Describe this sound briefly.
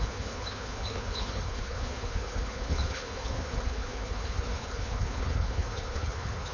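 Steady buzzing drone of a honeybee swarm, many bees in flight around the hive box and the tree.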